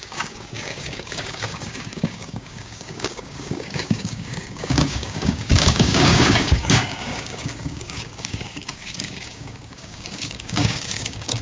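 A pile of Syrian (golden) hamsters scrambling over each other on newspaper, their paws scratching and rustling the paper in an irregular patter of small scrapes and clicks. A louder spell of scuffling and rustling comes about five and a half to seven seconds in.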